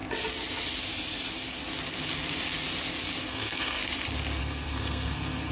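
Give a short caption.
Diced onions and green peppers sizzling in a hot cast-iron skillet, with a utensil clinking and scraping against the pan as they are stirred.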